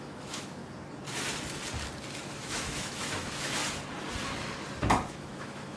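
Saree fabric rustling as it is handled, in a run of soft swishes through the first half, with a short knock about four and a half seconds in.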